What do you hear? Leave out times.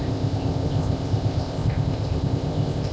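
Steady low machine hum with faint scattered small ticks and a faint high whine.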